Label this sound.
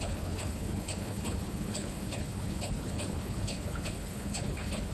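ticking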